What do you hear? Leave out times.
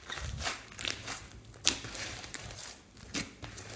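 A large lump of glittery slime with small beads mixed in being squeezed, kneaded and stretched by hand: irregular sticky crackles, small air pops and squelches, some sharper than others.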